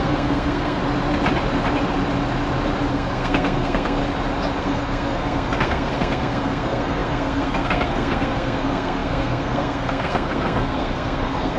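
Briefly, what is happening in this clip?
Class 172 Turbostar diesel multiple unit running along the line: a steady diesel engine note over the rumble of the wheels, with light irregular clicks over the rail joints.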